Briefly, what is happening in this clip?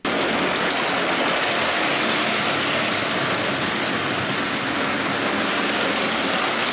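Spirit-fired Gauge 1 Carette 'Storkleg' tinplate live-steam locomotive running with tinplate coaches on track: a fast, steady chatter of steam exhaust and wheels on the rails, with hiss.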